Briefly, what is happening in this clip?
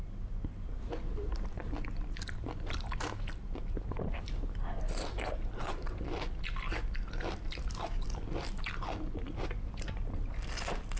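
Raw shrimp being peeled by hand and eaten, close-miked: the shells crackle and click as they are pulled apart, with biting and chewing, and a few louder crunches.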